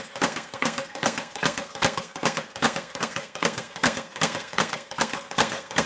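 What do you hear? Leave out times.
Speed bag being punched against its overhead rebound platform.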